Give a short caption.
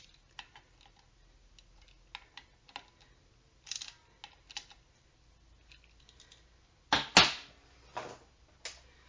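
Light metallic clicks and ticks of a hand driver nipping up the spring bolts on a six-spring ball-and-ramp slipper clutch pressure plate.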